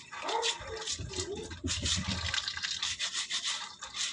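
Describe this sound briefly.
A small hand scrub brush scrubbing the shell of a raw crab in short, irregular strokes, under a running tap splashing into a stainless-steel sink.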